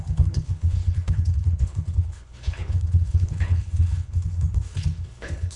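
Typing on a computer keyboard: a fast, uneven run of keystrokes with heavy low thuds and a few sharper clicks.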